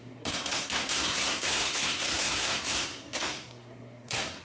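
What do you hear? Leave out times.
IBM Selectric II golf-ball electric typewriter typing in quick bursts of rapid keystrokes, each a sharp clack of the typeball striking the paper, with short pauses between bursts and the machine's motor humming steadily underneath. The typewriter runs smoothly, working properly after its repairs.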